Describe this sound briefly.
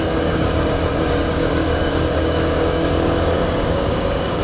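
Yamaha YBR single-cylinder motorcycle engine running steadily under way, with wind and road noise on the camera microphone.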